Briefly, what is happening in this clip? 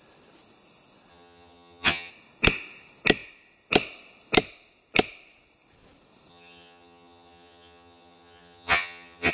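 A hammer driving a wedge into a maple log.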